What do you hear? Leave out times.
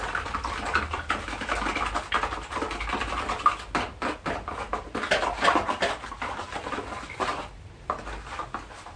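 Wooden stick stirring linseed oil and ground charcoal pigment in a metal tray: faint, irregular scraping and scratching against the tray.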